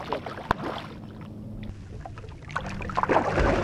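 Hooked snook thrashing and splashing at the water's surface: a sharp splash right at the start, then a longer, louder spell of splashing near the end.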